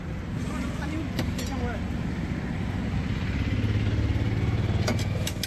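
A motor vehicle's engine running close by over street noise, swelling louder about three and a half seconds in and easing off near the end. A few sharp clicks sound near the end.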